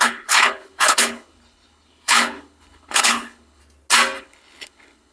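Spring-loaded rear self-leveling legs on a Whirlpool/Kenmore washer's steel base frame, rocked by hand through their free play. They give six sharp metallic clanks at uneven intervals, each ringing briefly.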